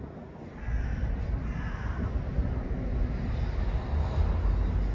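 Outdoor city background: a steady low rumble that gets louder about a second in, with two short calls around one and two seconds in.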